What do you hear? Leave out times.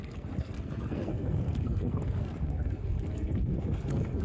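Wind rumbling and buffeting on the microphone over shallow seawater, with faint small ticks and splashes of water lapping among the rocks.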